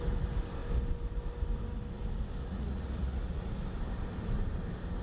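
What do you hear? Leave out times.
Rice combine harvester running steadily, its engine and threshing drive giving a low rumble under a steady whine.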